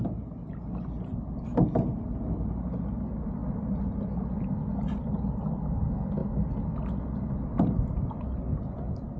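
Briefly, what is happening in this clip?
Boat under way, its motor a steady low rumble.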